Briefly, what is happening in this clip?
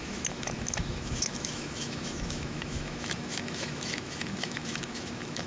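Scattered sharp clicks and light rattles from a PVC pipe cutter being handled against PVC irrigation pipe.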